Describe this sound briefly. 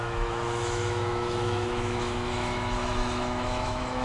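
Radio-controlled model airplane's motor and propeller throttling up for takeoff.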